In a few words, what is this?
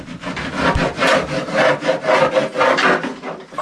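hand tool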